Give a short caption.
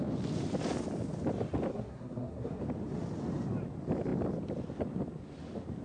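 Wind buffeting the camcorder microphone in uneven gusts.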